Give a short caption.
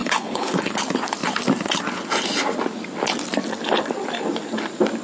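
Close-miked chewing and mouth sounds of a man eating rice and pork with his fingers: a busy, uneven run of wet smacks and clicks with no pauses.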